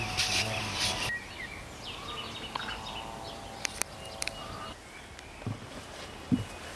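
Birds chirping over a steady outdoor background hiss, with a few short clicks in the middle and soft low knocks near the end.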